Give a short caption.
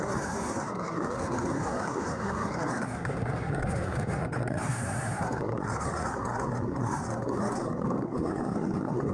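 Typhoon-force wind buffeting the microphone over the steady noise of heavy surf breaking along a rocky shore.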